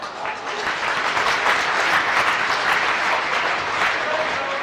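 Arena crowd applauding at the end of a badminton rally. The clapping swells over the first two seconds and eases off near the end.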